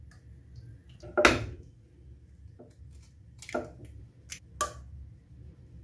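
Kitchen handling sounds: a few sharp clinks and knocks of glassware and small dishes against a stainless steel mixer bowl. The loudest comes about one and a half seconds in, followed by three smaller taps near the end.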